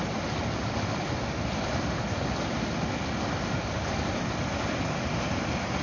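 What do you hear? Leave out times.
Fast brown water rushing out of concrete culvert outlets and spilling over a sloped concrete weir into churning white water: a loud, steady rushing with no letup.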